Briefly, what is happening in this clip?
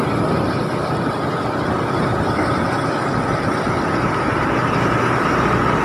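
Motorcycle riding at speed, heard from the rider's seat: a steady mix of engine, tyre and wind noise with a faint steady whine.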